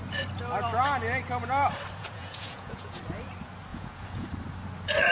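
A man gagging and retching: a few short voiced heaves in the first half, then one loud, harsh retch near the end as he throws up the juice he has just gulped down.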